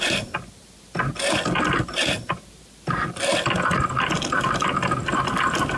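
Cricut Maker engraving an aluminum bracelet: the carriage motors move the engraving tip in short, irregular starts and stops as it scratches the metal, with two brief pauses in the first half.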